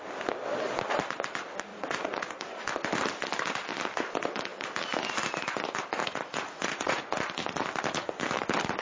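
Fireworks crackling: a dense, irregular string of sharp cracks and pops from gold crackling effects, going on without a break.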